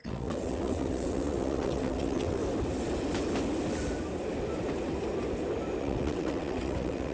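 Jacobite steam train's carriages running along the track, heard from a carriage window: a steady, loud rush of wheel-and-rail noise that cuts in just under half a second in.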